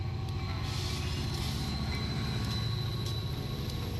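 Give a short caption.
A Wheeling & Lake Erie diesel locomotive's air horn sounds the grade-crossing pattern.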